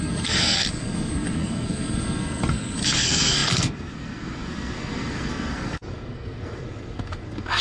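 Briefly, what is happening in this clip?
Attic air handler's blower running, a steady rush of air with a low rumble.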